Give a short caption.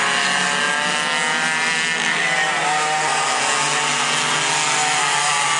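Several racing go-kart engines running at once at high revs, their pitch rising and falling as the karts brake and accelerate through the corners.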